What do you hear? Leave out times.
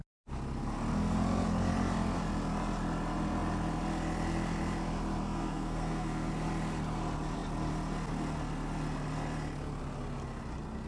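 ATV engine running steadily under way, its note rising and falling a little with the throttle.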